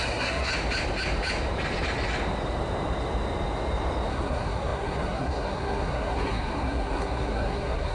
Kinmen National Park, Taiwan - In the woods
In the woods, Birds singing, Sound of insects, Wind
Zoom H2n MS +XY